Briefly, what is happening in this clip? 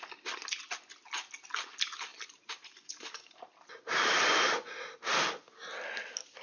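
A person eating spicy instant ramen noodles.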